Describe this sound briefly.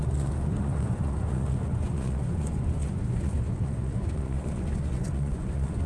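A 1952 Mercury's flathead V8 running as the car drives on a gravel road, heard from inside the cabin with tyre and gravel noise.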